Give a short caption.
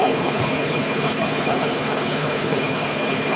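Upright vacuum cleaner running steadily: a constant motor hum with a thin, steady high whine on top.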